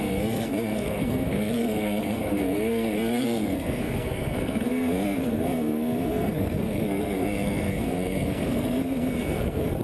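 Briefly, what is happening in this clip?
Dirt bike engine heard close up from the rider's helmet camera. Its pitch rises and falls over and over as the throttle is opened and closed along a rough trail.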